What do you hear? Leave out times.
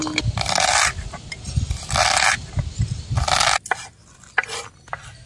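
A kitchen knife scraping chopped vegetables across a wooden chopping board.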